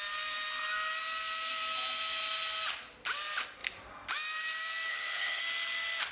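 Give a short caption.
National EZ6402 cordless drill running with no load as its trigger is squeezed.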